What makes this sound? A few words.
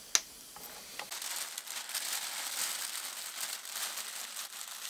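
aluminium foil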